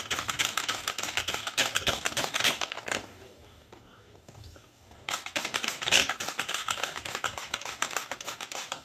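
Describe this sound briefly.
Hand trigger spray bottle squeezed over and over, spraying Spray Nine cleaner-degreaser to saturate the dirty blower wheel of a ductless mini-split indoor unit.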